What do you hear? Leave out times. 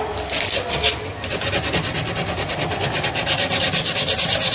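80-grit sandpaper rubbed by hand back and forth over a rusty steel car body panel, a rapid scratchy scrubbing that grinds away the rust.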